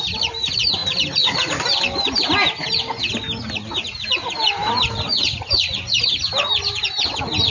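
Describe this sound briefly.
Backyard chickens.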